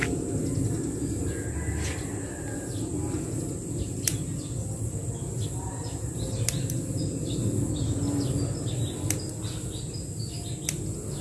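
Outdoor ambience: birds chirping now and then over a steady low rumble, with a faint high hiss and four sharp clicks spaced a few seconds apart.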